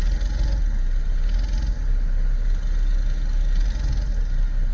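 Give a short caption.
80cc racing kart engine running at speed in a race, steady with small rises and dips and a heavy low rumble.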